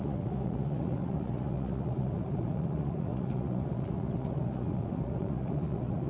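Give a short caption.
Steady low drone of an airliner cabin in flight. A few faint light clicks of a metal fork on a plastic meal container sound over it.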